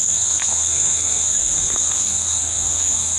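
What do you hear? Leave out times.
A steady, high-pitched insect chorus of crickets and similar insects droning without a break, with a few short rising chirps now and then.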